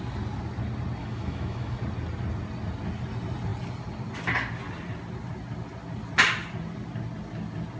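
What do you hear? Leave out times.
Home-built magnet crankshaft machine driven by a small 12 V electric motor, running with a steady low hum.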